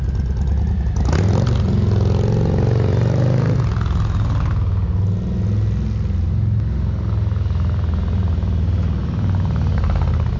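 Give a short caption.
Harley-Davidson Low Rider ST's Milwaukee-Eight 117 V-twin running on a short ride.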